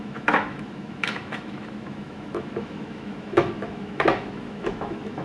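Eggs being set one at a time into a clear plastic egg holder: short, light clicks of eggshell on hard plastic, about one a second.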